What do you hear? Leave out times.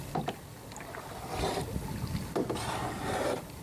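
Canoe paddling: irregular splashes and swishes of the paddle in the water.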